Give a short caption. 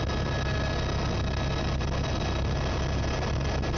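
Helicopter cabin noise in flight.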